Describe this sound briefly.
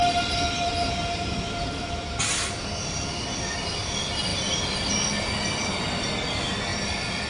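Renfe AVE Series 103 high-speed train rolling slowly past along the platform as it pulls into the station, giving a steady high whine made of several pitches over a low running rumble.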